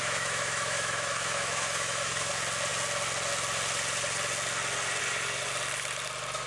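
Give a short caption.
Timberline 4410 portable sawmill's 30-horsepower Kohler gas engine running steadily under load while its dual 13-inch circular edger blades cut along a log. The engine's even hum sits under a steady rushing saw noise.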